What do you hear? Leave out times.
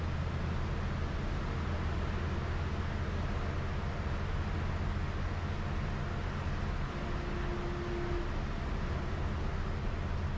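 Interior of a city transit bus driving at highway speed: a steady low engine and drivetrain drone under constant tyre and road noise on wet pavement.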